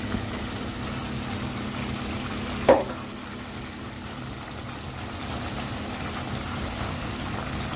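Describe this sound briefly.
Reddish onion and tamarind sambal sauce simmering and sizzling steadily in a pan over a gas burner.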